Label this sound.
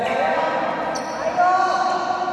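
badminton play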